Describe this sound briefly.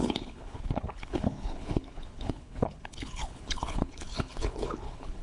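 Ice being bitten and chewed close to a clip-on microphone.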